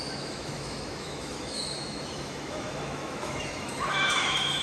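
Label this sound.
volleyball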